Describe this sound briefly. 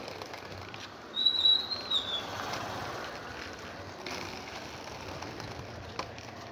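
Quad roller-skate wheels rolling on a concrete road, a steady rolling rumble.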